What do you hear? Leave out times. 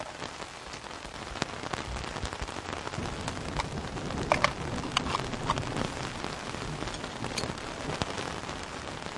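Rain falling on the tent and grass, getting steadily heavier.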